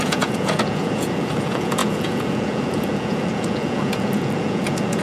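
Light, scattered clicks and taps of hands and a screwdriver working on the plastic case of an Amiga 1200, over a steady low background hum.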